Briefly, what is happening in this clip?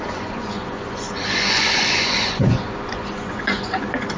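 A few heavy breaths close to the microphone, with small clicks and one sharp knock from a metal probe and tweezers working on a tablet's logic board. A faint steady hum runs underneath.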